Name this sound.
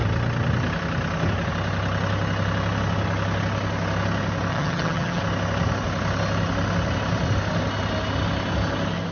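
diesel engine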